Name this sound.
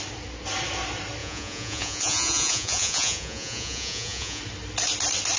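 cordless drill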